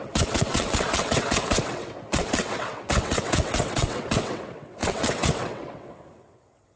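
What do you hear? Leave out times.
SKS rifle firing 7.62×39 mm rounds in rapid semi-automatic strings, emptying a 30-round magazine.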